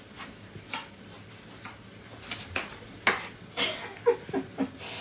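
Two small white dogs scuffling over a toy: faint scattered clicks and scuffling, with a few sharper clicks about three to four seconds in.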